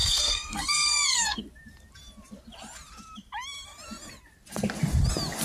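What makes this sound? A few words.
kitten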